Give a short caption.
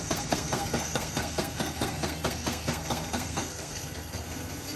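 Hydraulic breaker on a Cat crawler excavator hammering concrete rubble in rapid, regular blows over the steady running of the excavator's engine.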